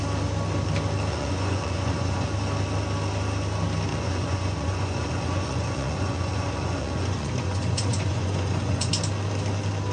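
Small Dunford Viceroy lathe running with a steady motor hum during an internal screw-cutting pass in a chuck backplate bore, cut with a home-made boring-bar threading tool. A few sharp clicks come near the end, and then the motor is switched off and the hum dies away about a second before the end.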